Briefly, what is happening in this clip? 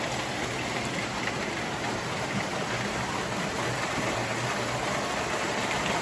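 Three-rail tinplate electric toy trains running around the track: a steady rolling rattle of metal wheels on the rails with the hum of their motors, rising and falling a little as the trains pass.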